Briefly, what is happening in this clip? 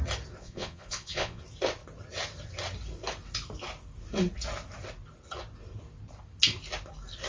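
A person chewing and crunching food: a run of irregular, sharp crunches and mouth clicks.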